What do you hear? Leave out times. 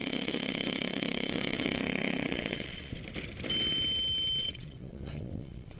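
YS 120 glow engine of an RC aerobatic plane running through a straight pipe, growing steadily louder as the plane comes closer, with brief dips in throttle.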